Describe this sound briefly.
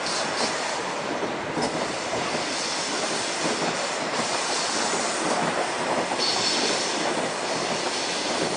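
ICE high-speed train running past on a curve.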